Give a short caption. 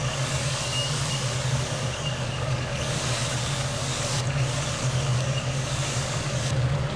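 Chicken deep-frying in hot oil.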